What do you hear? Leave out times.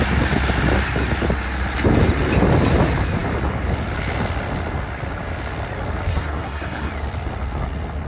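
Farm tractor's diesel engine pulling a disc harrow through dry, cloddy soil.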